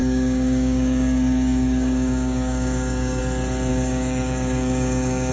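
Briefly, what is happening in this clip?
A machine running steadily at constant speed: a steady hum made of several fixed tones over a hiss.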